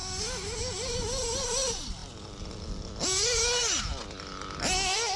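Nitro RC car's O.S. B7TT engine with a Hipex 2108 tuned pipe revving in three bursts, its pitch wavering up and down under throttle and dropping back as it lets off between bursts.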